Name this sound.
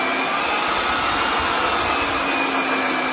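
electric chainsaw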